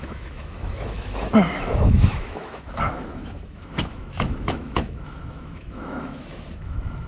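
A rider grunting and breathing hard with effort while heaving a fallen KTM 450 enduro motorcycle back upright, the loudest grunt about one and a half seconds in. It is followed by a few sharp clicks and knocks from the bike and gear a few seconds later.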